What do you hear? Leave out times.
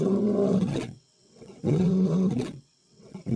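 Lion roaring: a bout of six calls, each shorter than the one before.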